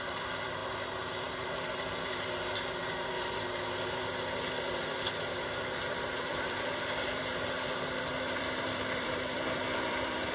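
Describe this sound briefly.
New Holland farm tractor's diesel engine running steadily under load while it pulls a disc harrow through crop stubble.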